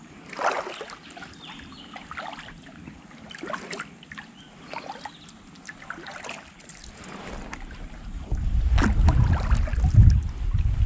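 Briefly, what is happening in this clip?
Kayak paddle dipping and dripping water in short, regular strokes.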